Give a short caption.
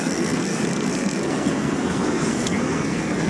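River current rushing steadily.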